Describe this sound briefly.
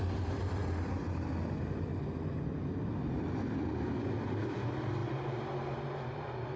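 A pack of IMCA modified dirt-track race cars, V8 engines at racing speed, running together around the track.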